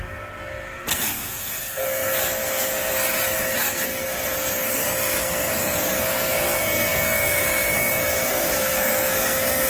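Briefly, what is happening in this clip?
Electric pressure washer running: a steady motor hum over the hiss of the water spray hitting the car's body panels.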